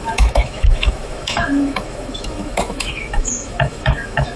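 Computer keyboard typing: irregular key clicks, a few of them louder thuds in the first second.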